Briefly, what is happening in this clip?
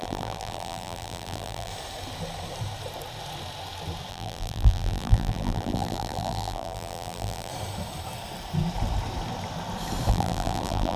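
Scuba diver's regulator breathing heard underwater through a camera housing.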